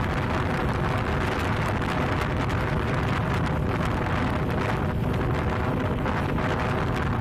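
Wind rushing steadily and loudly over a phone's microphone from a moving vehicle, with the vehicle's low rumble and a faint steady hum beneath.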